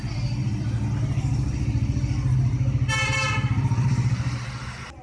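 A motor vehicle's engine running close by, its low rumble growing louder and then fading, with a short horn toot about three seconds in. The sound cuts off suddenly about five seconds in.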